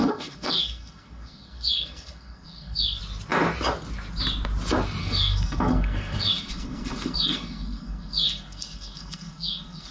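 Handling noise from a rubber-cased oil seal being pressed into a 3D-printed plastic seal carrier: a few clicks and knocks, the loudest about a third of the way in. Behind it, a bird gives a short high chirp about once a second.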